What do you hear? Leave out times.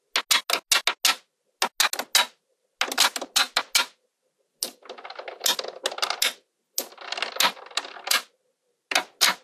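Small magnetic balls snapping together in sharp, irregular clusters of clicks as slabs of them are pressed onto a layered magnetic-ball build.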